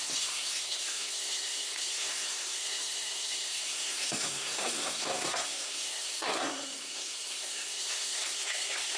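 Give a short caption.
Kitchen tap running, water splashing onto a fish and cutting board as it is rinsed and rubbed by hand, with a few knocks as the fish is handled.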